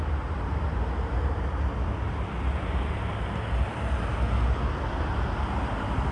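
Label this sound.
road traffic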